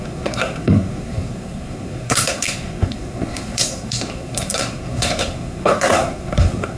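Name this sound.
screwdriver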